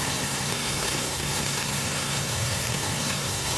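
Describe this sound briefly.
Handheld spark-stick fountain firework burning, spraying sparks with a steady hiss.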